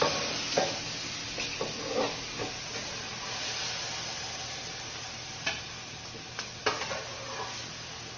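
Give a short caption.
Food sizzling as it fries in a pan, with a spatula scraping and knocking against the pan in four short bouts of stirring.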